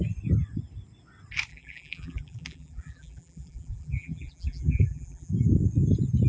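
Wind buffeting the microphone in gusts, heaviest at the start and again from about five seconds in, with small birds chirping now and then. Two sharp clicks fall around one and two seconds in.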